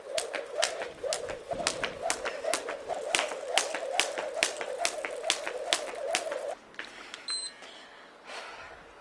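A skipping rope slapping a hard rooftop floor about three times a second as someone jumps rope, with a steady hum alongside; both stop suddenly about six seconds in.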